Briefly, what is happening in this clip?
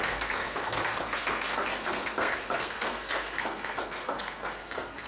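Audience applause, mostly children clapping.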